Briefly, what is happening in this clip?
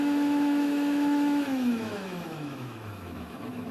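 Electric mixer grinder blending chunks of muskmelon into juice: the motor is started in a few short pulses.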